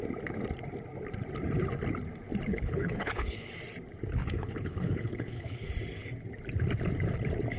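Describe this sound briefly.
Scuba diver's regulator breathing underwater.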